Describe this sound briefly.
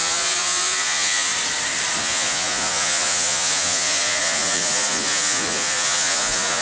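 Racing kart engines buzzing around the circuit, their pitch climbing again and again as karts accelerate through the bends, over a constant rushing noise.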